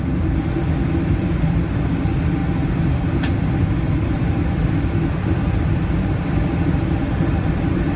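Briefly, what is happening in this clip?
Steady cabin noise of a Boeing 747-400 in climb, heard inside the cabin over the wing.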